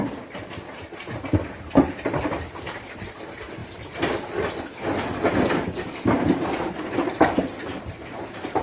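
A group of pigs in a pen making short, irregular grunts and squeals, which become more frequent about halfway through.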